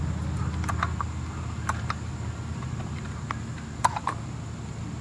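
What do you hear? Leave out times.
Scattered clicks and light knocks from a caulking gun's trigger and from handling a cardboard fireworks cake as Liquid Nails construction adhesive is squeezed onto its base.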